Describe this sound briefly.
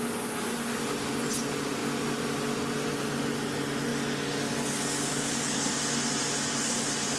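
Atlas Copco GA160 oil-injected rotary screw air compressor running, a steady mechanical drone with several constant hum tones.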